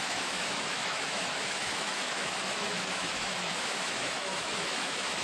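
Steady rush of a waterfall and stream running high with snowmelt.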